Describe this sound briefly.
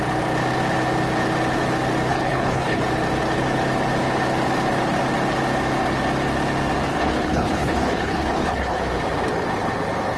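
Go-kart engine running under throttle as the kart laps the track.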